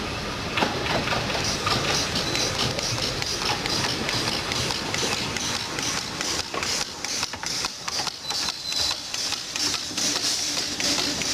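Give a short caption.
Miniature 15-inch-gauge steam locomotive "Wroxham Broad" approaching and running past with its train of coaches.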